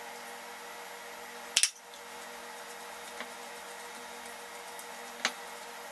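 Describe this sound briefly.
A steady background hum.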